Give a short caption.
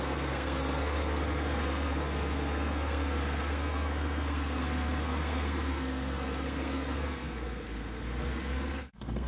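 Diesel engine of a Kubota SVL90 compact track loader running steadily as the machine grades a dirt pad with a grader attachment.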